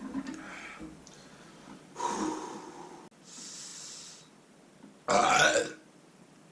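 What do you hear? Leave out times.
A man burping and blowing hard breaths out through pursed lips against the burn of a raw onion he is eating.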